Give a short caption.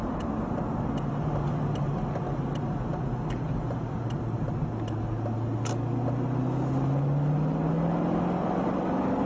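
Road and wind noise inside a fast-moving car, fading quieter.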